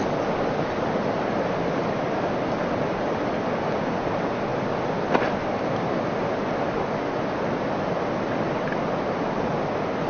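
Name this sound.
river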